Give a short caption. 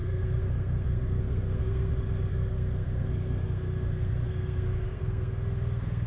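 Motorcycle engine running at a steady road speed, heard from the rider's seat with wind and road noise around it.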